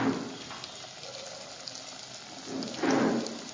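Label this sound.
frying food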